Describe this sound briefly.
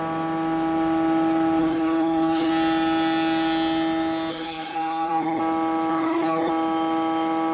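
A loud, steady droning tone with many overtones, held almost unbroken.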